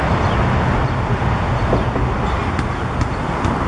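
Steady outdoor background noise with a low rumble, and a few sharp taps in the second half.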